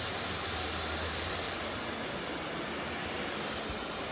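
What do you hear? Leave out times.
Loud, steady rush of a large waterfall, an even wash of water noise.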